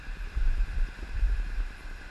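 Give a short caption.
Wind buffeting a cap-mounted action camera's microphone in uneven low gusts, over a steady faint rush of water spilling over a low dam.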